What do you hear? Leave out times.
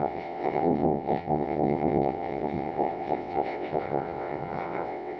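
Underwater sound picked up by a diving camera.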